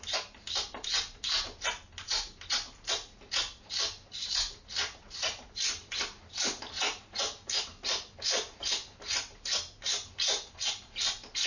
Sound effects > Human sounds and actions
Alien - Cheer 12 (Mouth sounds)
Rode, FR-AV2, individual, applause, Tascam, solo-crowd, weird, XY, experimental, person, indoor, single, alternate, NT5, Alien, original